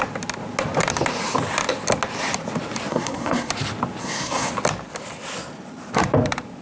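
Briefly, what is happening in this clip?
Hands pressing a plastic door trim panel onto a 2004 Dodge Ram 1500's rear door: scattered knocks, taps and clicks of the panel and its retaining clips seating.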